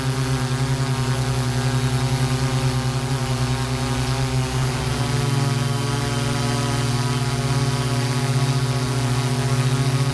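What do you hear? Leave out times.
Steady hum of a hexacopter's electric motors and propellers in flight, made of many stacked tones.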